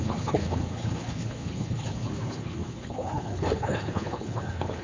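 Light clicks and rustling as a crab is tied up with a strip of dried leaf, with a few short bird-like calls in the background about three seconds in.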